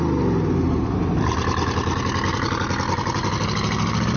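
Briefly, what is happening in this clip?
1988 Chevrolet pickup's 305 small-block V8 revving hard.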